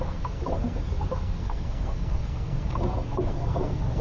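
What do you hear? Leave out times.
Water slapping and lapping against the hull of an aluminium fishing boat: irregular short splashes and knocks over a steady low rumble of wind and water.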